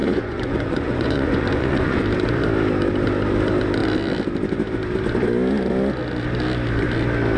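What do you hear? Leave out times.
Dirt bike engine heard from on the bike, revving up and falling back over and over as the rider works the throttle and gears on the trail.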